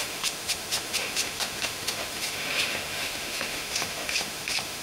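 Small cross-head screwdriver turning a small screw into a model locomotive's metal switch frame: a run of faint, irregular clicks and ticks, a few a second.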